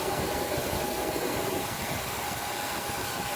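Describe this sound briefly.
Boat's outboard motor running steadily at cruising speed over a constant rush of wind and water.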